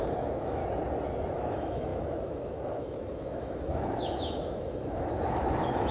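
Small birds chirping in short, high calls over a steady low rush of outdoor background noise, the calls busier in the second half.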